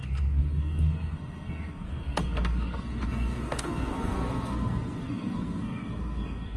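Screwdriver working screws out of a plastic Subaru BRZ headlight housing, giving a few light clicks, over a low rumble.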